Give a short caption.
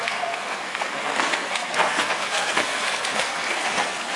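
Water splashing and churning as a swimmer kicks along the surface of a pool: a steady wash of small splashes.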